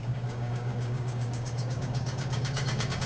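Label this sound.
box fan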